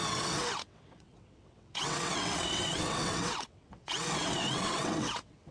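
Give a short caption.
Bosch GSB 185-LI 18 V brushless cordless drill in its fast gear, boring holes in a wooden board with an 8 mm wood bit.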